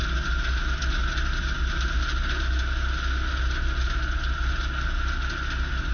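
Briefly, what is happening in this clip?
Valtra A95 tractor running steadily under load, driving a Woods BB84X PTO rotary cutter that chops through dense shrubs, with a steady high tone over the engine.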